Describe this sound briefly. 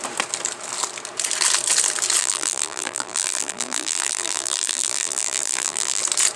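Clear plastic candy wrappers crinkling and crackling continuously as wrapped gummy candies are handled and set into a paper box, with many small sharp crackles.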